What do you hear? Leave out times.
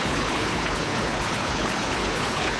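River rapids rushing over a rock bed: a steady, unbroken wash of whitewater.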